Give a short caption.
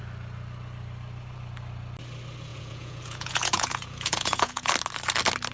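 A car tyre rolling over objects on asphalt.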